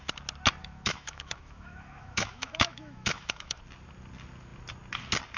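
Paintball markers firing: sharp pops, some in quick runs of two or three, spread unevenly through the whole time, with the loudest shots about a half and two and a half seconds in.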